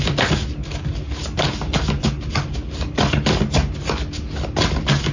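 A deck of tarot cards being shuffled by hand: an irregular run of quick, papery flicks and taps.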